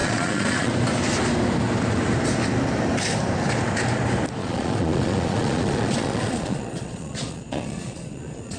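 Metal knocks, scrapes and rattles as the sheet-metal casing of an air conditioner's outdoor unit is taken apart by hand, over a steady low machine hum that fades about halfway through. The knocks grow sparser and quieter near the end.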